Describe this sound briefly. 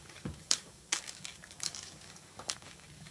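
Irregular scratchy clicks and scrapes of cats' paws and claws scrabbling on a hardwood floor and a ridged exercise mat as a kitten and an older cat play.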